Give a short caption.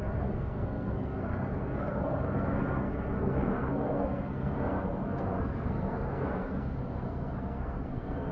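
A steady engine drone with a constant low hum that holds without a break.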